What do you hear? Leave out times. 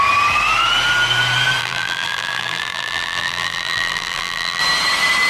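Electric ducted fan with two counter-rotating propellers on two DYS 3530 1700KV brushless motors, run on a 4S battery: a loud rush of air with a high whine.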